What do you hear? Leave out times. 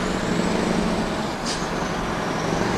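Scania R 500 truck's V8 diesel with an open (straight-piped) exhaust, running loud and steady.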